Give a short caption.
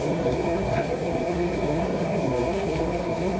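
Steady hum made of several held tones over a low rumble, from a machine or appliance running in the room. A few faint, soft clicks of a plastic fork and chewing come through here and there.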